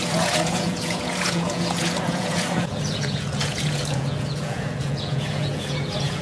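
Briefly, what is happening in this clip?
Water sloshing and trickling in a large metal basin as brass scrap grains are swirled and washed, with water poured off over the rim. A steady low hum runs underneath.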